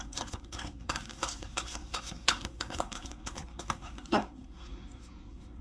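A tarot deck being shuffled and handled: a quick run of papery clicks and snaps of cards against each other, with a few sharper snaps, easing off about four and a half seconds in.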